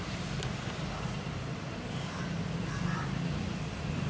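Steady low background hum and rumble from outdoor machinery or traffic, with a single faint click about half a second in.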